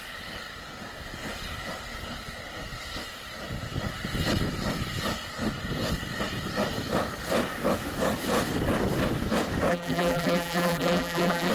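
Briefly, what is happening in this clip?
Steam locomotive pulling away with a train of coaches.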